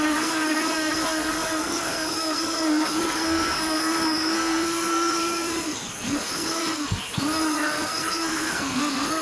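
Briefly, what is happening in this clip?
Endico electric plunge router running at high speed while routing a relief pattern into a wooden panel: a steady high whine that sags briefly a few times as the cut goes on.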